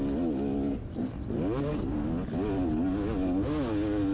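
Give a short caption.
KTM 250 two-stroke motocross engine racing: revving hard and dropping off again and again as the bike accelerates, shifts and shuts off for corners and jumps, heard close up from on the bike.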